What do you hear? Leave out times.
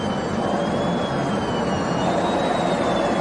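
Steady jet engine noise and rushing air heard inside an aircraft cockpit in flight, with a high whine that wavers slightly in pitch.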